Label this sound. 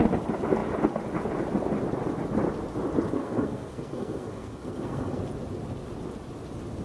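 thunderstorm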